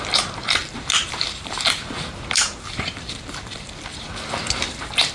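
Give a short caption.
A person chewing soft scallop meat.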